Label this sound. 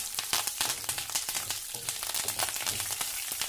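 frying oil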